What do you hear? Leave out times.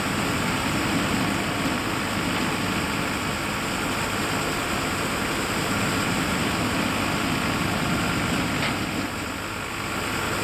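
Tractor-driven thresher running steadily under load as crop is fed into it: a continuous loud mechanical drone from the thresher's drum and fan, with the engine of a 55 hp Farmtrac 60 EPI tractor driving it.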